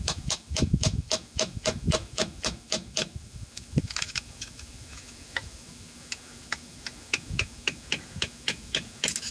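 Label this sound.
hammer tapping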